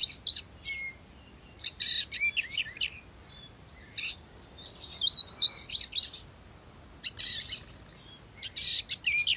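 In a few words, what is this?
magpie-robin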